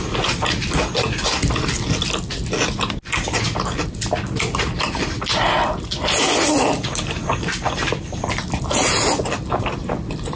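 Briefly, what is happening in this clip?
Close-miked eating: chewing, biting and wet lip-smacking in irregular bursts.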